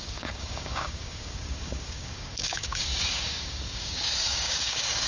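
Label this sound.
wok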